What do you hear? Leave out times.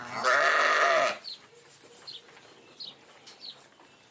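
Sheep bleating.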